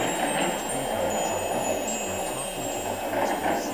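Ambient meditation soundscape: high, tinkling wind-chime tones at scattered pitches over a steady, even wash of noise.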